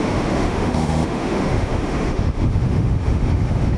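Heavy rain pouring onto a paved yard, a steady hiss, with wind buffeting the microphone in low rumbles that grow stronger after about two seconds.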